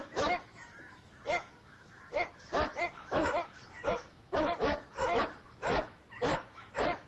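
A dog barking over and over in short, sharp barks. There is a brief lull about half a second in, then an even run of about two to three barks a second.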